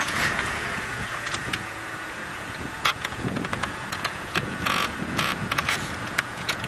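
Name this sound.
vehicle engine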